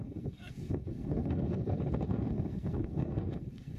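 Wind buffeting the microphone: a loud low rumble that rises and falls in gusts.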